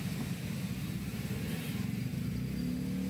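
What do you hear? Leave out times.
A car driving along a road, its engine running with steady low rumble and road noise.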